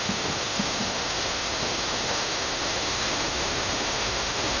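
Steady hiss of onion burgers frying on a hot steel plancha, mixed with heavy rain falling.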